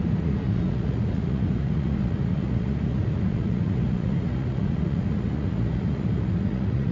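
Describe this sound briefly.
Steady low rumble of jet engines and rushing airflow inside the cabin of a Boeing 787 Dreamliner, descending through cloud on the approach to land.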